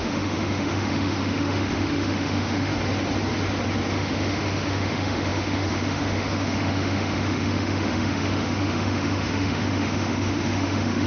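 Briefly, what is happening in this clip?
Heavy-duty wheat cleaning and grinding machine running with a steady mechanical hum and hiss.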